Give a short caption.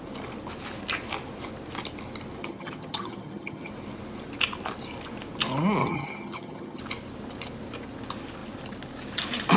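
Close-up eating sounds: a piece of Popeyes spicy fried chicken is bitten into and chewed, the crispy breading crackling faintly.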